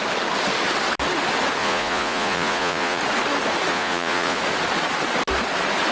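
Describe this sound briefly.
Shallow stream water rushing over rocks.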